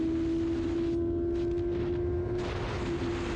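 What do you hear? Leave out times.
Benelli 600i's inline-four engine pulling steadily under way, its note rising slowly as the bike gains speed in gear.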